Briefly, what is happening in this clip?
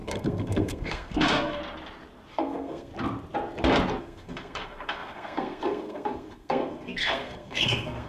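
Clunks, scrapes and short squeaks of metal-on-metal work at the cam-lock fasteners of a 1951 John Deere MT's sheet-metal cowl, several of them rusted in place.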